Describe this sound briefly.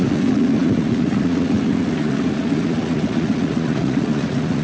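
Motorboat's motor running steadily, an unchanging hum.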